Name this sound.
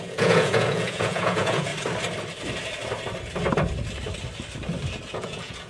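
charcoal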